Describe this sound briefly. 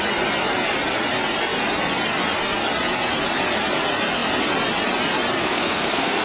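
Water pouring over a dam's spillway and crashing onto rocks below: a steady rushing.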